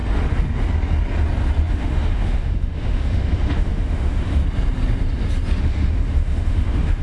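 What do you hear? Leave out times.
Pacific National NR class diesel-electric locomotives (GE Cv40-9i, V16 diesel engines) hauling a container freight train past.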